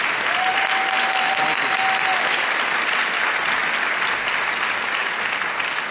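Audience applauding: many hands clapping, dying away near the end. About half a second in, a steady tone is held for about a second and a half over the clapping.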